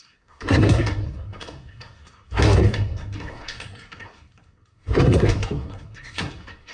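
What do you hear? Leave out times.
Yamaha DTR 125 two-stroke single being kick-started over and over.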